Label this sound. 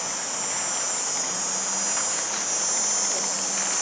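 insects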